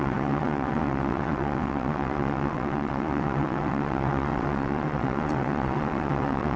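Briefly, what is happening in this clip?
Steady cabin drone of a Boeing 757-200 in cruise at altitude, heard from inside the aircraft: even rushing airflow and engine noise with a low, constant hum beneath.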